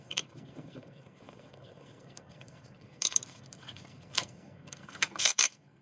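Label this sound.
cordless drill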